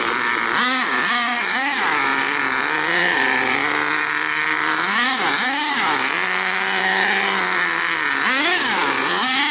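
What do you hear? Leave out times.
Nitro RC monster truck (HPI Savage X) with a K5.9 engine running hard as it drives. The high-pitched engine revs up and drops back again and again.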